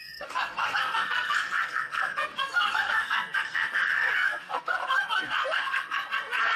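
High-pitched laughter in quick, repeated giggles that carries on almost without a break, starting about half a second in.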